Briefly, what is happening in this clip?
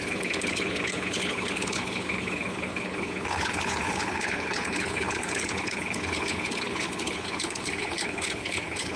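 Steady engine drone, even throughout.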